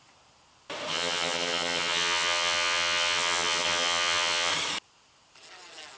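DeWalt cordless drill boring a cup hole for a concealed cabinet hinge through a drilling jig: a loud, steady whir of motor and cutting bit for about four seconds that stops abruptly. Near the end a cordless drill buzzes briefly, driving a hinge screw.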